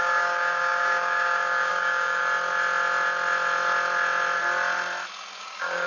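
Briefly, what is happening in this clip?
Milling machine running with a steady whine made of many even tones as an end mill skims the top edge of a plate clamped to an angle plate.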